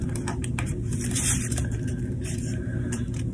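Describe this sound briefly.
A sheet of paper being folded and creased by hand: scattered rustles and crinkles.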